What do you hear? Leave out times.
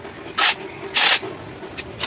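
Old toothbrush scrubbing petrol over the TVS Ntorq scooter's clutch and variator parts, a scratchy wet brushing.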